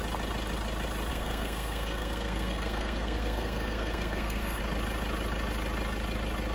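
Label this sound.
vehicle engine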